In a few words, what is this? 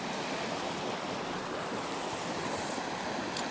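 river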